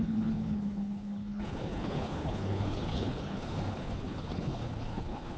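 Outboard motors of center-console boats running at high speed: one steady engine drone cuts off abruptly about one and a half seconds in, giving way to another boat's lower engine note under rushing water and wind noise.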